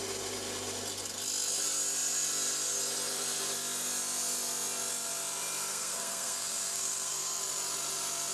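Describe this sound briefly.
Electric stone saw running steadily as it cuts through an agate nodule.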